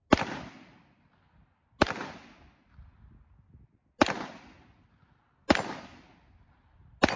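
Six single shots from a Grand Power Stribog 9mm semi-automatic pistol, fired slowly about one and a half to two seconds apart, each followed by a short echo.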